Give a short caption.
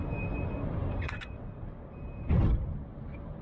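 Translohr rubber-tyred tram standing at a stop with a steady low hum.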